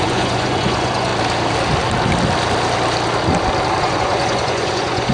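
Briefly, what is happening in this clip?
Small outboard motor of a Rescue Minor skiff running steadily under way, a low, even hum that gets a little quieter as the boat heads away.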